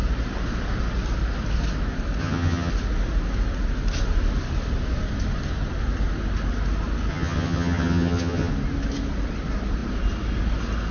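Steady outdoor rumble, heaviest in the deep lows, with a few faint clicks over it.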